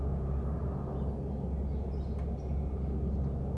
Rue Leconte De Lisle, Réunion - 20180205 0953-1003
20180205_0953-1003 CILAOS concert d'hélicoptère, 6mn30 après le début voici le son de l'hélicoptère "le plus silencieux du monde"!!!
Ces hélicoptères ont du être modifié: ils font bien plus de bruit que devraient faire des EC130B4 normaux, ou bien les pilotes conduisent comme des manches: c'est une énorme nuisance ici bas qui met en danger la flore et la faune.